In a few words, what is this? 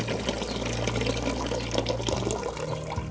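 water tap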